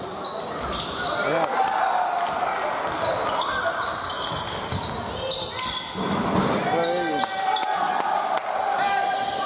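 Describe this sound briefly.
Live basketball game sound in an echoing sports hall: the ball bouncing on the hardwood court, sneakers squeaking, and players and spectators calling out indistinctly.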